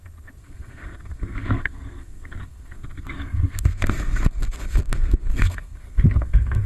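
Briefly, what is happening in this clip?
Wind buffeting the camera's microphone: a gusting low rumble that rises and falls throughout.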